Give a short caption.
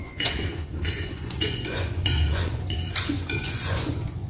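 Spoon and chopsticks clinking against ceramic plates at a meal.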